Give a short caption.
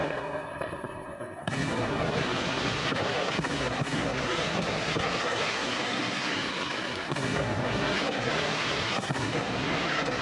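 Aerial fireworks display: shells launching and bursting overhead.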